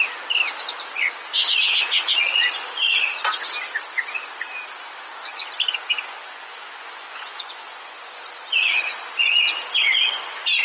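A songbird singing in separate phrases: fast runs of repeated notes, short whistles and chirps, with a lull of about two seconds midway and a fast run again near the end.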